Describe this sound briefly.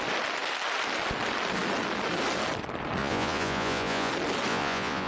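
Wind from the glider's flight buffeting a camera microphone mounted on a hang glider: a loud, steady rushing with crackle.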